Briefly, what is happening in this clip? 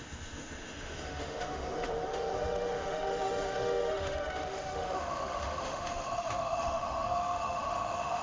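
Rumble of a train in motion, with the clickety-clack of wheels over rail joints.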